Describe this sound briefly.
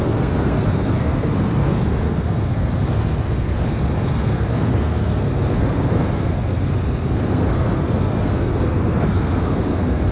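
Steady wind rush and tyre noise from a vehicle driving along an asphalt road, with wind buffeting the microphone.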